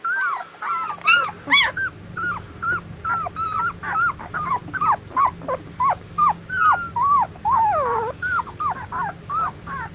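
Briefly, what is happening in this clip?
A litter of 13-day-old White Swiss Shepherd puppies whimpering and squeaking almost without pause, many short high-pitched cries overlapping.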